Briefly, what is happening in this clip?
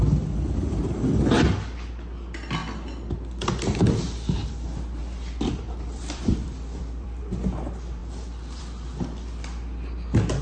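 Large cardboard carton being opened by hand: scattered knocks, scrapes and rustles of cardboard flaps and packing tape.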